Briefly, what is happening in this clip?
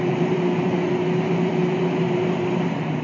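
Kintetsu 20000 series 'Raku' electric train car standing at the platform, its air conditioning and onboard electrical equipment running.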